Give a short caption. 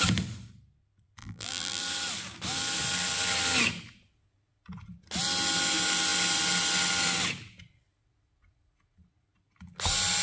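Parkside PSSA 4 B2 cordless screwdriver driving screws into a plastic tool housing.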